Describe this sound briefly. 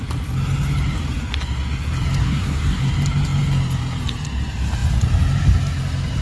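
Vintage Volkswagen Beetle's air-cooled flat-four engine running as the car creeps along at walking pace, its pitch rising and falling with the throttle a few times.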